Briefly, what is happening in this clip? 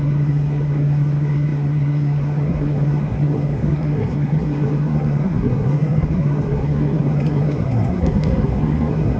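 Boeing 737-900's CFM56 jet engines running at taxi power, heard inside the cabin over the wing.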